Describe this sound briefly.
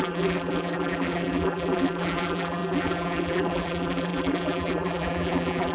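A long mixed freight train's cars (boxcars, tank cars and covered hoppers) rolling past on the rails: a steady rumble with the wheels clicking repeatedly over the track.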